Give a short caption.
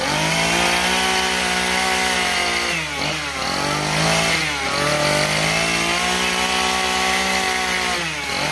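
Echo two-stroke chainsaw cutting into a wood carving block, its engine revving up and dropping back many times.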